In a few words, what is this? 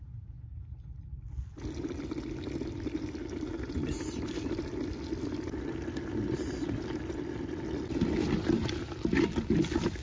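stirring pot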